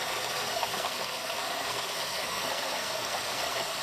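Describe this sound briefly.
Small waterfall splashing steadily into a shallow pool: an even rush of falling water.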